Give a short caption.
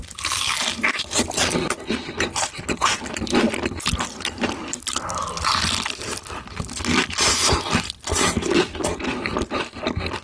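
Close-miked eating: crunching of crispy fried chicken and chewing with a full mouth, with several louder bursts of crunching between steadier chewing.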